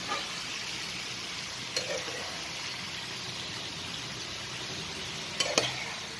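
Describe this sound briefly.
Chopped leafy greens sizzling in a pan, with a spatula knocking and scraping against the pan now and then.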